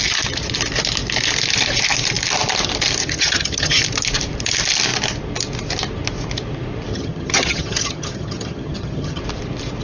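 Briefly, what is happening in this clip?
Foil wrappers of trading card packs being torn open and crinkled by hand. Three spells of crackling and ripping, separated by short pauses.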